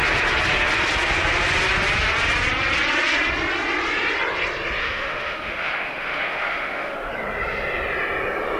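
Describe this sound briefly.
Kingtech K85 G4 turbine of a Hangar9 MB-339 model jet whining in flight, its pitch sweeping down and up again as the plane makes passes.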